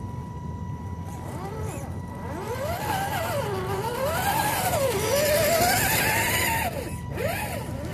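Electric motor and gear whine of a radio-controlled scale crawler truck, swooping up and down in pitch with the throttle as it crawls. It grows louder as the truck comes close, with a crackling hiss of dry leaves under the tyres, and drops away about six and a half seconds in.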